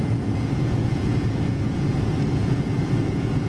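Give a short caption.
Boeing 747-400's General Electric turbofan engines running on the ground, heard from inside the cabin: a steady low rumble under a thin fan whine.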